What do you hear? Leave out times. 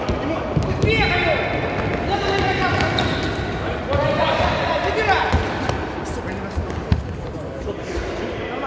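Futsal ball being kicked and bouncing on the hard court floor, with short knocks throughout, while players shout calls to one another in a large sports hall.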